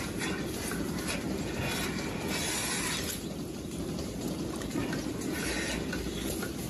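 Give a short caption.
Milking-parlour machinery running steadily.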